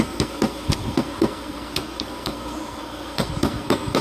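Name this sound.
hammer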